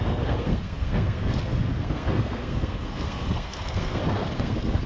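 Wind rushing over the microphone on a fast downhill mountain-bike descent, with irregular knocks and rattles from the bike on rough ground.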